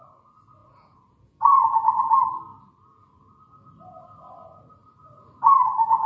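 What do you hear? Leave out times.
Zebra dove (perkutut) cooing.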